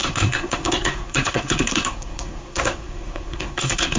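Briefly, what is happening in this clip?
Typing on a computer keyboard: runs of quick keystrokes with short pauses between them, as a shell command is typed out.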